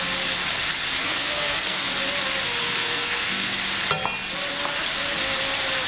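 Steady sizzle of pork and pineapple frying in a pan, while a wooden spoon stirs a thickening sauce in a steel pot; one sharp clack about three and a half seconds in.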